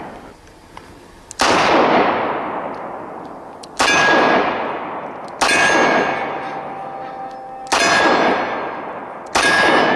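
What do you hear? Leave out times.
Taurus 605 snub-nose .357 Magnum revolver firing single shots, fifteen in all.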